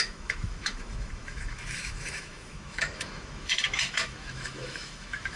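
Light clicks and scrapes from a heat shield on a motorcycle exhaust link pipe being handled and adjusted by hand, with a quick cluster of sharper clicks about four seconds in.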